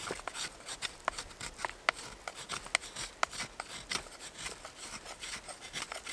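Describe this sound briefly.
Dry wood being scraped and shaved by hand into tinder, in fast, uneven strokes with sharp clicks.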